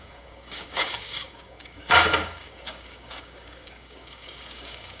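Cardboard shipping box and its packing being handled and opened by hand: a click, a short rustle about a second in, then a sharp knock just after two seconds, the loudest sound.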